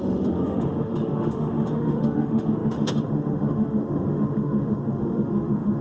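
Rhythmic thrumming from a car's right front wheel area while driving, heard from inside the cabin over the road rumble. The pulsing grows more even in the second half.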